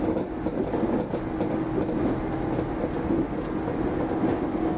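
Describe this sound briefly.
115-series electric train's MT54 traction motors running loud with a steady whine at an unchanging pitch, heard from the front cab while the train holds its speed.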